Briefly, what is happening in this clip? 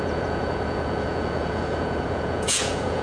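Diesel freight locomotives idling at a standstill with their engines running loud and steady.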